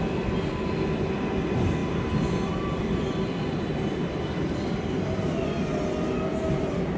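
Inside an R188 subway car on the 7 line, heard through the car door: a steady rumble of wheels and running gear, with a faint electric motor whine that falls in pitch as the train slows into the station.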